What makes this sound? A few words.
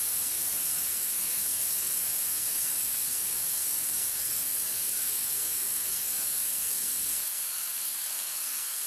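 compressed air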